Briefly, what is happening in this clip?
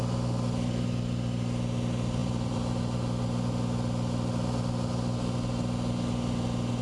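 Steady drone of a single-engine light aircraft's engine and propeller, heard from inside the cockpit in flight.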